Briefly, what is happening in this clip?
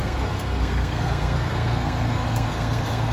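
Fire engine's engine running while driving, heard from inside the cab.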